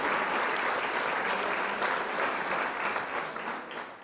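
Applause from many people clapping, fading out near the end.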